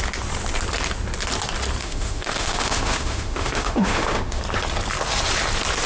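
Clear plastic polybag crinkling and crackling irregularly as hands open it and slide a folded football jersey out.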